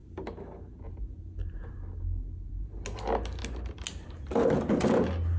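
Small clicks and rustles of plastic packaging and figure parts being handled during an unboxing, with two louder rustles about four and four and a half seconds in.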